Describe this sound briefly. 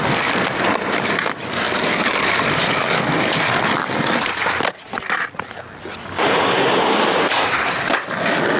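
Skateboard wheels rolling on rough asphalt, with several sharp clacks of the board being popped and landed.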